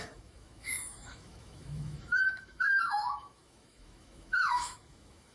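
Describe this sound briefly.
Small white dog whining at the TV in about four short, high cries that fall in pitch.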